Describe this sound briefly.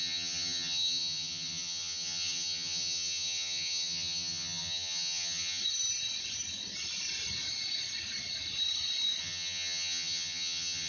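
Freight train's covered hopper cars rolling past with their wheels squealing.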